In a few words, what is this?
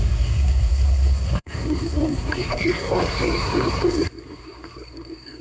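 animal call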